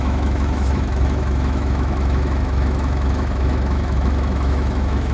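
A heavy engine idling steadily, with a low, even hum.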